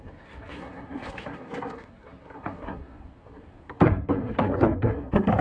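A push-type drop spreader rattling as it rolls over concrete. About three and a half seconds in come a string of loud thuds and clatters at a plastic wheeled garbage cart as its lid is thrown open and things are dumped in.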